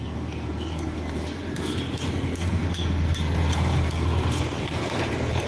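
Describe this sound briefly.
Metal spatula tapping and scraping on a flat iron tawa in quick irregular strokes, chopping and mashing aloo tikki chaat, over a steady low rumble.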